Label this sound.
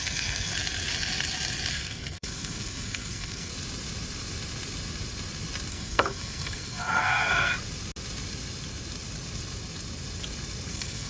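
frying meat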